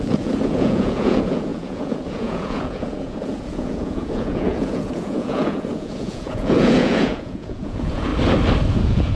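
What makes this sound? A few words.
skis on snow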